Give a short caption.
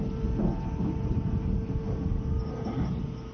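Hydraulic straw baling machine running with a steady hum.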